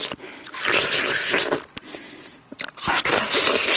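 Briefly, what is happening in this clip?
Watermelon being bitten and chewed close up: wet crunching bites and chewing in irregular bursts.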